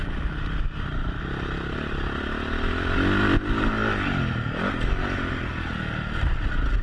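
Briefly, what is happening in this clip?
Honda CRF450 motocross bike's single-cylinder four-stroke engine with a Yoshimura twin exhaust, ridden hard on a dirt track: it revs up and drops off again and again as the rider accelerates and shuts the throttle between jumps and corners.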